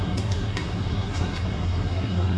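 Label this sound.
hand tools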